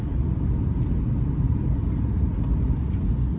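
Steady low rumble inside the cabin of a Boeing 737 MAX 8 descending on approach: the engines and airflow heard from a seat over the wing.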